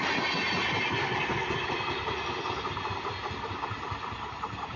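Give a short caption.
Passenger coaches of an express train running past at speed, their wheels clattering rhythmically over the rail joints.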